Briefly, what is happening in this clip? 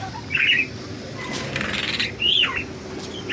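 Pet budgerigars chirping.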